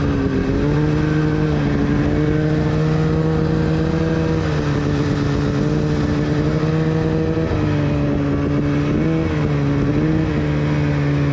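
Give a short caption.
Snowmobile's two-stroke engine running at a steady high speed while riding.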